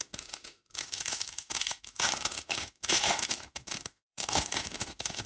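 A foil trading-card pack wrapper being torn open and crinkled by hand, in two long spells of crackling with a short pause between them.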